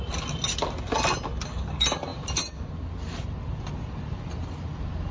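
Metal hand tools clinking against each other in a quick cluster of about seven sharp strikes with short ringing tails, over a steady low rumble.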